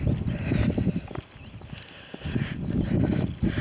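Footsteps of a person walking on a tarmac country road, an irregular run of short knocks over a low rumble, dropping away for about a second in the middle.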